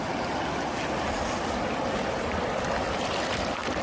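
River water rushing steadily over a rocky streambed, with a few short clicks about three and a half seconds in.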